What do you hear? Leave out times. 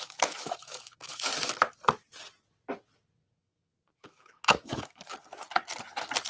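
Plastic wrapping of a trading-card box and its packs being torn open and crinkled.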